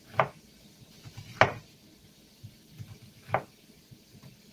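Knife slicing through an onion and striking a wooden cutting board: three sharp knocks a second or two apart, the second the loudest. Under them is a faint steady sizzle of chicken livers frying in oil.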